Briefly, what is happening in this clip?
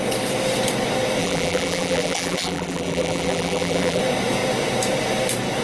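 Light clicks and knocks of a kitchen knife and fingers on a wooden cutting board as a gurnard fillet is handled.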